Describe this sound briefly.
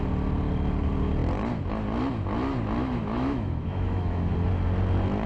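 Honda TRX450ER sport ATV's single-cylinder four-stroke engine running under way, heard from the rider's position.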